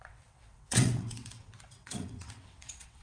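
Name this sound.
electric ratchet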